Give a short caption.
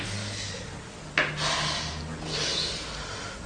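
A young man's strained, sob-like gasps and sharp breaths, four or five sudden bursts, the first with a short pitched cry in it. Cloth and a box rustle as he hunches over it.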